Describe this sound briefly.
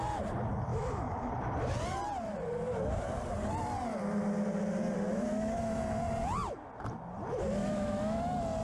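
Onboard audio of an FPV quadcopter's brushless motors (Xnova 2207 1950kv on HQ J37 props) whining, the pitch rising and falling constantly with the throttle.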